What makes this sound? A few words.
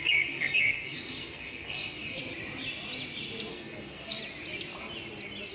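bird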